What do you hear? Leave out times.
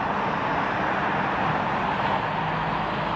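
Boeing 747-8I on final approach, its four GEnx jet engines making a steady rushing noise at approach power.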